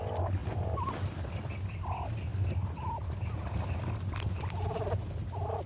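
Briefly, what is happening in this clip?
A huddled group of quail giving short, soft calls several times.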